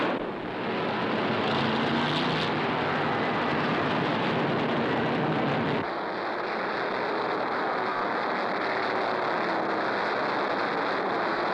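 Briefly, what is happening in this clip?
Massed V8 engines of a field of 1959 NASCAR stock cars at full throttle as the race gets under way from the green flag, a dense, continuous engine noise.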